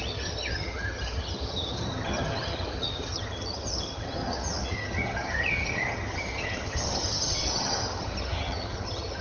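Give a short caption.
Forest birds calling and singing in short, scattered chirps and phrases over a steady low rumble.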